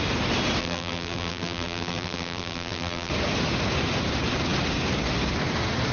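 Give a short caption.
Heavy rain falling steadily, a dense even hiss.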